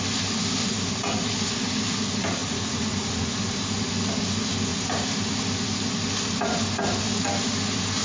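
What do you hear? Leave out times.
Sliced bitter gourd (ampalaya) sizzling in a stainless steel frying pan while it is stirred with a spatula, with irregular sharp clicks of the spatula knocking against the pan over a steady frying hiss.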